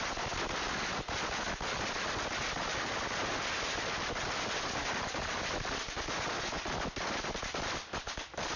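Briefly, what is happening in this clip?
A long string of firecrackers, counted at 25,000, going off in a dense, continuous rattle of bangs.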